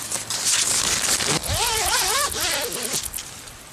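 A tent door zip is pulled along in one rasping run of a little over a second. It is followed by a wavering pitched call that rises and falls for about a second and a half.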